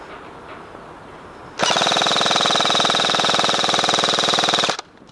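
Airsoft rifle firing one long full-auto burst of about three seconds: a very rapid, even stream of shots starting about one and a half seconds in and cutting off suddenly.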